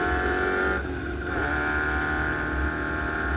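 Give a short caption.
Open-cockpit buggy's engine heard from onboard while driven hard round a track.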